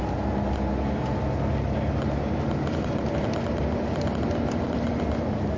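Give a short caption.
Detroit Diesel Series 60 inline-six diesel of an MCI D4000 coach, heard from the back of the bus cabin, running under way.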